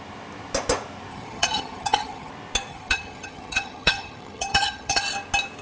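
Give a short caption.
Metal spoon and fork knocking and scraping against a copper saucepan as diced boiled potatoes are pushed out into a pan of hot milk.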